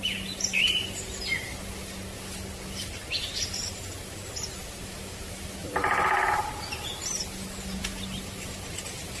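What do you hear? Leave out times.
Great spotted woodpecker drumming on a tree in three bursts.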